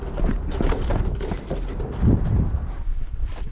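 A bicycle ridden over bumpy dirt and grass: a steady rumble of the tyres with rattling from the bike, and wind on the microphone.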